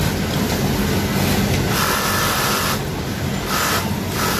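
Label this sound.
sewing machine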